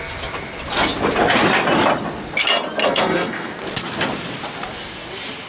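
Narrow-gauge railroad cars being switched as flat cars are set out: a couple of seconds of loud rushing and clattering noise, then a single sharp clank about four seconds in.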